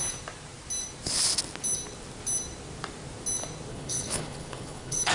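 Gree cassette air conditioner answering remote-control button presses with short high beeps, about one a second, while the set temperature is stepped up and down three times. This is the sequence that starts the grille's automatic opening. A brief rustle comes about one and a half seconds in.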